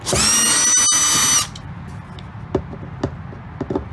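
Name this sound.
drill driver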